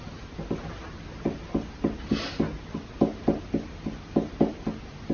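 Marker tip tapping dots onto paper laid on a wooden tabletop: a run of short knocks, about three a second, starting about half a second in. Midway there is a brief scratch of the tip drawing across the paper.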